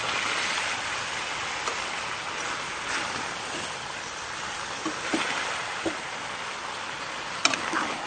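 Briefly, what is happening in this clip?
Chicken pieces sizzling in a large metal pan while being stirred with a metal spoon.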